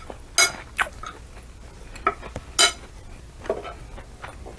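Cutlery clinking sharply against a plate twice, about half a second in and again about two and a half seconds in, each with a brief ring, with softer clicks and taps between.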